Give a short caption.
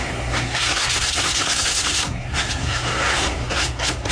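Paper towel rubbing wood stain into a small piece of Baltic birch plywood.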